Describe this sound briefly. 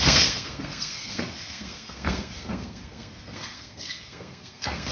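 Sparring punches from boxing gloves landing in irregular flurries of sharp thuds on gloves and headgear, mixed with shuffling footwork on the ring canvas.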